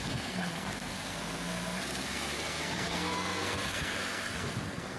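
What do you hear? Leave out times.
A Japanese kei mini truck's engine running with a steady low hum.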